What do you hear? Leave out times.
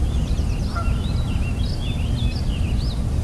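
Birds calling and chirping across the water over a steady low rumble.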